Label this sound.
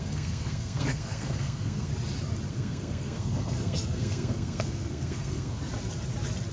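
engine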